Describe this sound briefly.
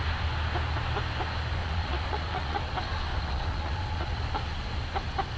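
A chicken clucking in short, scattered notes as it settles to roost for the night, over a steady low hum.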